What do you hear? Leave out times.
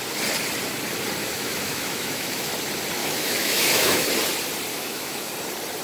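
Ocean surf breaking and washing up a sandy beach: a steady rushing wash that surges louder several times as waves crash.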